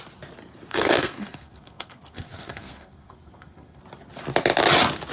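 Packing tape being ripped off a cardboard box in two short, loud tears, one about half a second in and one about four and a half seconds in, with faint rustling and scraping in between.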